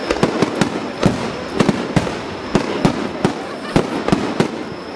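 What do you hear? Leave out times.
Fireworks display: shells fired in rapid succession.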